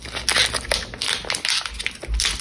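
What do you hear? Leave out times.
Shiny metallised plastic snack wrappers crinkling and rustling in irregular bursts as individually wrapped biscuit packets are handled.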